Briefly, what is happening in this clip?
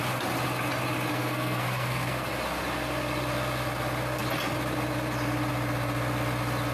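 Hyundai mini crawler excavator's diesel engine running steadily as it digs and loads, its note dipping briefly now and then.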